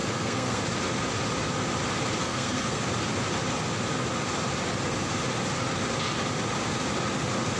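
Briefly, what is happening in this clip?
Mustard oil mill machinery running: seed cleaner and screw oil expellers giving a steady, loud mechanical din with a steady high whine over it.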